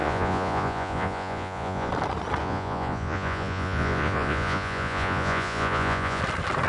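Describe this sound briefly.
Wind buffeting the microphone over the steady engine and road noise of a motorcycle riding along a road.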